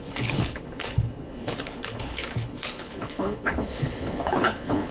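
Scattered light clicks and taps, with a brief soft slide about four seconds in: trading cards being handled and set down on a table.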